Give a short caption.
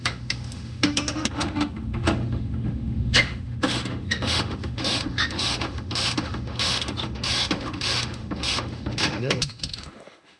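Hand ratchet wrench with an extension clicking in quick repeated strokes as a bolt at the fuel tank is undone, to lower the tank.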